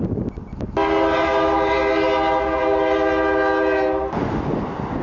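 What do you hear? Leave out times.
Train rumbling past with clicking.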